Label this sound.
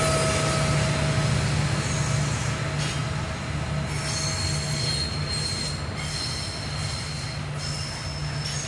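freight train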